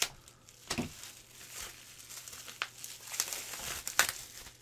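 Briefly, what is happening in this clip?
Clear plastic bag and bubble wrap crinkling and rustling as they are cut with scissors and peeled off a resin model part.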